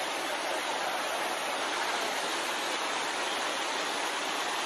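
Swollen, fast-flowing river floodwater rushing past, a steady, even rushing noise.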